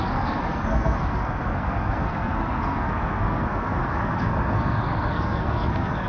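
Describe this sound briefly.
Steady low outdoor rumble by the river, with faint short high chirps scattered through it.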